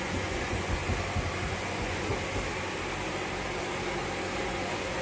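Steady low drone of a running machine, a constant hum under a broad hiss, with a few soft knocks early on as cardboard cartons are handled.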